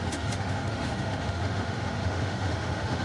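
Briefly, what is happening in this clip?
Steady low rumble of a car engine, with a few faint ticks.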